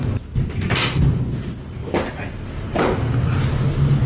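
Wooden wardrobe door being handled, with a sharp knock about a second in and another near three seconds.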